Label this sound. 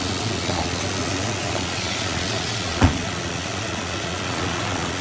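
vacuum cleaner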